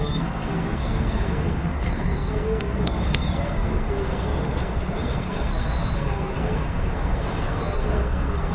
Soundscapes > Urban
20250312 JardinsMontbauV21 People Birds Chill
Birds, Chill, Jardins, Montbau, People